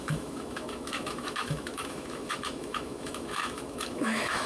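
A Rubik's Cube being twisted by hand: a string of faint, irregular plastic clicks as its layers turn.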